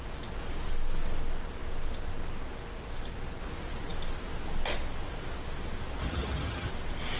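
Computer mouse clicks, about seven scattered single clicks over a few seconds, the sharpest one about four and a half seconds in, over a faint steady hum from the recording setup.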